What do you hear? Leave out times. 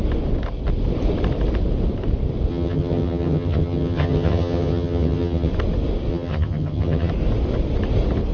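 Wind buffeting a head-mounted action camera's microphone during a fast mountain-bike descent, mixed with the rattle and clatter of the bike and its tyres over a dirt trail.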